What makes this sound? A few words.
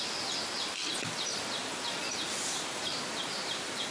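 ambience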